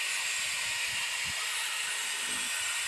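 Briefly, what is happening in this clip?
Cordless drill running with a steady whine, spinning a 3M Trizact 3000-grit pad to wet-sand a plastic headlight lens.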